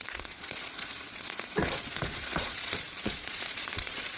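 Shrimp fried rice sizzling steadily in a frying pan. A spatula stirs it, scraping and knocking against the pan in repeated strokes about every half second, mostly from about one and a half seconds in.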